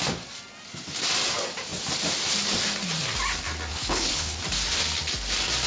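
Clear plastic stretch wrap crinkling and tearing as it is pulled off a cardboard box by hand, with a steady stream of crackles.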